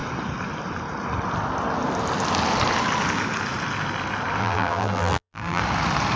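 Cars passing on a winter road: a steady rush of engine and tyre noise with a low hum, broken by a brief dropout about five seconds in.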